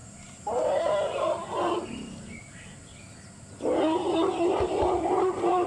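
African elephant trumpeting twice: a call of just over a second about half a second in, then a longer one starting about three and a half seconds in.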